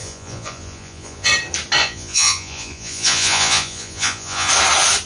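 A few light clicks and knocks, with a soft rustle near the end.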